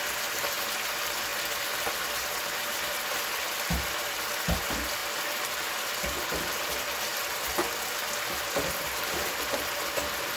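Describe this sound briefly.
Floured steaks sizzling and bubbling in hot oil and liquid in a skillet, a steady frying hiss.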